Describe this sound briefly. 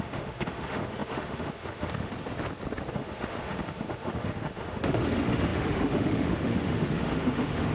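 Passenger train running at speed, with wheels clattering on the rails.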